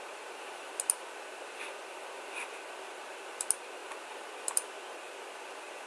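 Computer mouse clicking in quick pairs, three times, against a quiet room.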